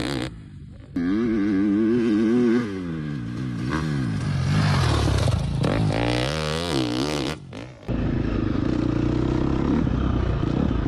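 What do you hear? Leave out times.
Dirt bike engine revving hard as it rides past, its pitch climbing and dropping again and again. The sound comes in several short takes that cut off abruptly.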